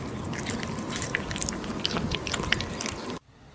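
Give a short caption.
Two cats chewing raw fish sashimi, a faint run of wet, crunching clicks as they bite and chew.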